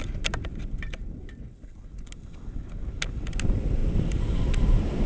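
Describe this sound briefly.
Wind rushing over a camera microphone in flight on a tandem paraglider.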